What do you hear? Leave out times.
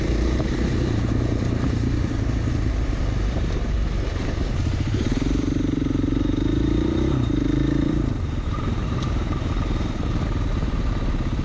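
Off-road motorcycle engine running under way, its revs repeatedly rising and falling as the throttle is opened and closed.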